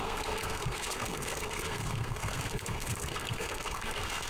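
Gravel bike rolling over a gravel road: tyres crunching, with irregular knocks and rattles from the rough surface.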